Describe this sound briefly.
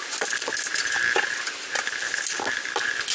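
Small plastic figure parts clicking and rattling as they are handled and snapped together, in irregular sharp ticks, over a faint steady high-pitched hum.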